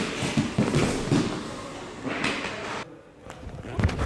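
Bare feet and bodies scuffing and thudding on grappling mats during a takedown drill: a busy rush of scuffling with several thumps, which drops off suddenly about three seconds in, followed by a few sharp thumps near the end as a knee goes down onto the mat.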